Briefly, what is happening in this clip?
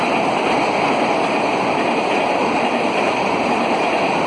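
Steady rushing noise of a passing express train's coaches running over the rails.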